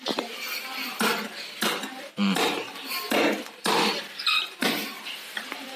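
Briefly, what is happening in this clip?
A large knife blade being worked into a montong durian's spiky husk: a series of sharp, irregular knocks and cracks as the blade is wedged and levered into the seams. The fruit has only just ripened on the tree, so the husk is hard to split.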